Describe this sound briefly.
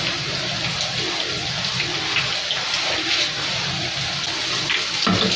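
Meatballs frying in shallow oil in a pan: a steady sizzle full of small popping crackles.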